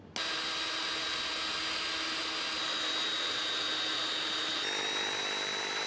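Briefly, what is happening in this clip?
Bench belt grinder running.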